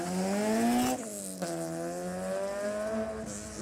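Honda Integra race car's four-cylinder engine revving hard as it launches from the start. The pitch climbs, drops sharply at an upshift about a second in, climbs again through the next gear, and drops once more near the end.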